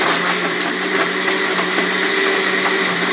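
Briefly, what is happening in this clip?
Hamilton Beach countertop blender running steadily, its motor whirring as it blends a shake of almond milk, soy ice cream, carrots and ice, with scattered small ticks from bits knocking in the jar.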